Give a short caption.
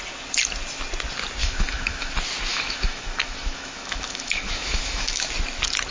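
A person chewing casserole close to a headset microphone, with irregular mouth clicks throughout.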